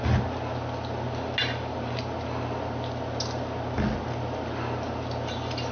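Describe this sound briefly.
Kitchen knife repeatedly stabbed into a raw beef roast lying in marinade in a stainless steel bowl, piercing the meat so the marinade soaks in.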